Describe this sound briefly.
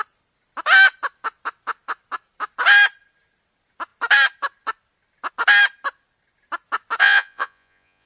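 Red junglefowl hen calling.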